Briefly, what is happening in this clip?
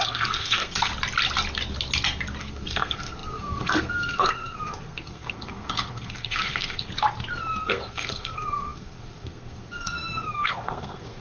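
Young kitten mewing again and again while being bathed, short high cries that rise and fall.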